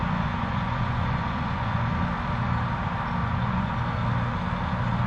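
Combine harvester running while cutting soybeans: a steady low engine drone under a constant hiss.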